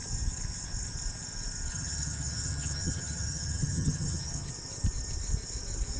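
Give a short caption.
Steady high-pitched insect chorus, with a few faint low knocks and rustles from a steering box being handled and turned over a tarpaulin.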